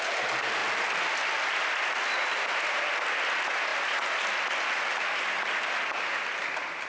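Large concert-hall audience applauding: dense, steady clapping that fades out near the end.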